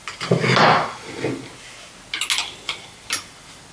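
Light knocks and taps of a thermometer probe and stirring spoon being handled in a plastic measuring jug and on the tabletop. The loudest knock comes about three-quarters of a second in, followed by a few fainter taps.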